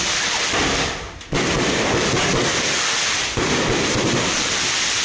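Ground firework spraying sparks with a loud, continuous hiss and crackle. It dies down about a second in, surges back suddenly at about one and a half seconds, and stops near the end.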